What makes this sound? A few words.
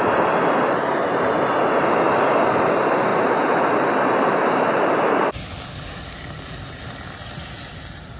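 hiss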